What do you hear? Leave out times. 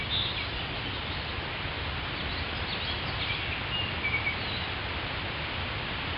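Birds calling with short high chirps on and off.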